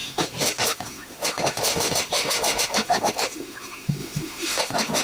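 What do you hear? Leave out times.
Paintbrush dabbing and scrubbing on a painting's surface: faint, quick scratchy strokes in three spells.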